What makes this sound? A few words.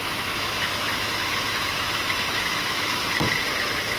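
hiss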